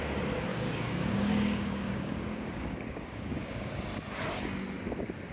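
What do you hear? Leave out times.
Road traffic passing close by: a loaded truck and motorcycles going past.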